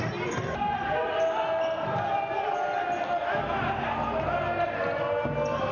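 Futsal ball being kicked and bouncing on an indoor hard court, with players' voices calling over it.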